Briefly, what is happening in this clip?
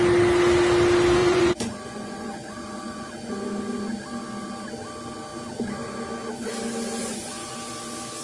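CNC mill end mill cutting a large metal part under flood coolant: a steady tone from the cutter over the hiss of the coolant spray.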